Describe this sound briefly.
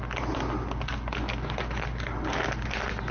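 Plastic packaging and paper being handled: soft, irregular crinkling and rustling with many small clicks.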